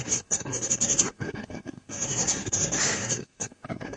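Charcoal pencil scratching on Bristol paper in two runs of quick shading strokes, with a short pause between them.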